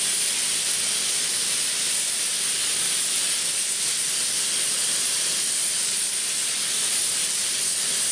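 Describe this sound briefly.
Air-driven gravity-feed spray gun spraying primer.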